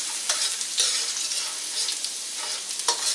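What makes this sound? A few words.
frying garlic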